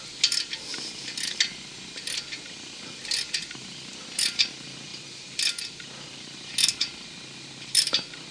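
Small socket ratchet clicking in short bursts about once a second on its return strokes, tightening the clamp screw of a new engine block heater.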